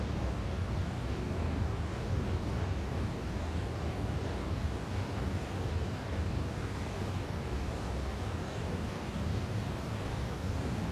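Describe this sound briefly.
Roar of the Horseshoe Falls heard from the rock tunnel behind it: a loud, steady rush of falling water with a deep rumble underneath.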